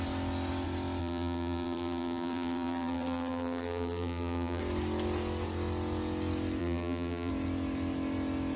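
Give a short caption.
Battery-powered knapsack sprayer's electric pump running with a steady whine while it sprays soapy water, with a hiss of spray.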